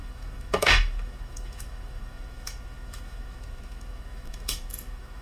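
Small plastic clicks and taps as the battery is pried out of an older Samsung Galaxy phone with a removable back and set down on a table. The loudest click comes about half a second in and a sharp pair near four seconds in, with fainter ticks between.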